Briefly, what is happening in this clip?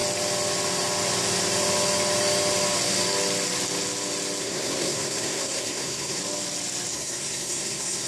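Robotic milling spindle cutting a stone sculpture under a water-coolant spray: a steady, loud, high-pitched cutting hiss, with a hum of several steady tones underneath that fades and comes back a few times as the tool moves over the work.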